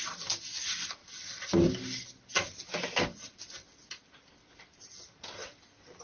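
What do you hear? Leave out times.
Handling noises at a stopped scroll saw.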